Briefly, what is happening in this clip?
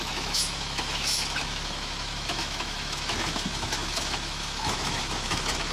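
GMC Heil Rapid Rail automated side-loader garbage truck running steadily while its hydraulic arm lifts a rubbish cart and tips it into the hopper. Several sharp knocks and clatters from the cart and the falling trash.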